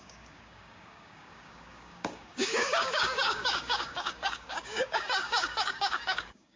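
A rubber toilet plunger dropped from above strikes a man's bald head with a single sharp smack about two seconds in. Loud laughing and shouting voices follow and cut off suddenly near the end.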